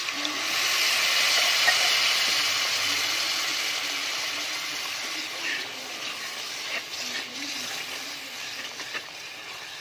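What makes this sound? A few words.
sizzling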